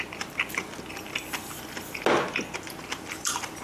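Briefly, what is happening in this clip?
Close mouth sounds of eating, chewing with small wet clicks.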